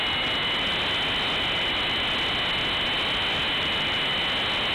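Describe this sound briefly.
E-sky Big Lama coaxial RC helicopter's electric motors and rotors heard from a camera on board: a loud, steady high-pitched whine with a fainter lower whine beneath it, both pitches drifting slightly up and down, over rushing rotor wash.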